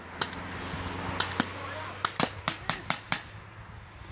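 Paintball markers firing: a scatter of sharp pops at irregular intervals, several close together in the middle, with a low steady hum under the first half and a duller thump near the end.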